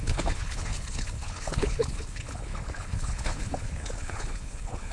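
Dalmatian wading and splashing through shallow river water, with wind rumbling on the microphone.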